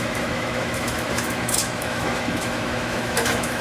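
Sticky candy-sandwich pieces being handled on a paper plate: a few soft clicks and squishes over a steady room hum.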